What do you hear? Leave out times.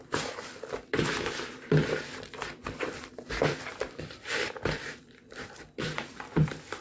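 Hands squeezing and pressing crumbly oatmeal biscuit dough together in a large mixing bowl.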